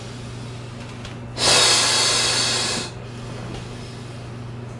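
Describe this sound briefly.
A man blowing up an inflatable paddling pool by mouth.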